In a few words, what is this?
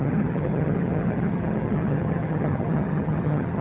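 ambient noise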